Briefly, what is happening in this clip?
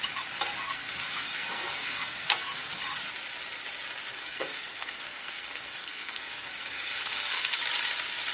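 Garlic, onion and cherry tomatoes sizzling in oil in a nonstick frying pan, stirred with chopsticks that click and scrape against the pan.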